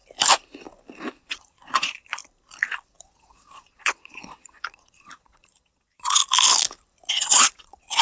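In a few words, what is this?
chewing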